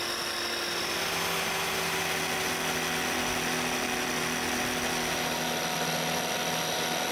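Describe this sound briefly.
Electric angle grinder with a sanding disc running steadily with a constant whine while shaping a wooden knife-handle scale.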